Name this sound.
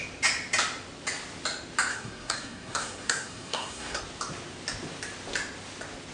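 clicks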